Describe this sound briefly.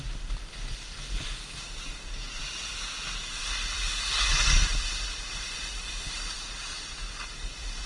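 Wind buffeting the microphone over the hiss and scrape of skis sliding on snow during a downhill run.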